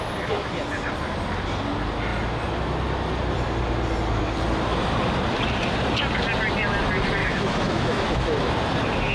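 Steady road traffic noise with a low engine rumble from vehicles on the street, growing slightly louder toward the end, with faint voices in the background.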